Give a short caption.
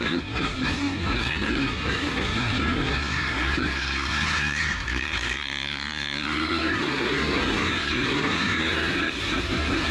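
Sport ATV engine at racing speed, its pitch climbing and dropping back again and again as the rider throttles and shifts, with steady wind rush and frequent sharp knocks and clatters from the rough ground.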